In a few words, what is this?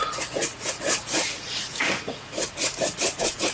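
paintbrush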